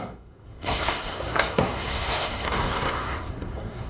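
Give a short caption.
A wire whisk and metal utensils clinking and scraping against a stainless steel saucepan.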